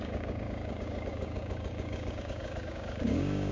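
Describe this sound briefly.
2022 Beta RR 300 two-stroke single-cylinder enduro engine revving up and down under load as it is ridden off-road, its pitch rising and falling again and again as the throttle is worked.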